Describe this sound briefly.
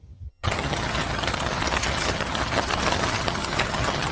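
Rain falling on wet paving.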